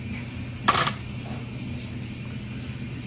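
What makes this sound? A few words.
coins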